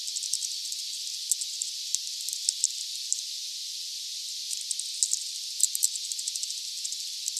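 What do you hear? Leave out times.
Steady high-pitched hiss with many faint, irregular ticks scattered through it.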